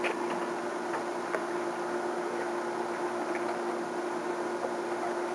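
A steady mechanical hum with a constant low tone, with a few short clicks near the start and one more about one and a half seconds in.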